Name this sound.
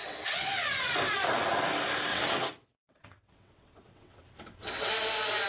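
cordless drill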